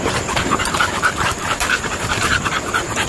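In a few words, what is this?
dog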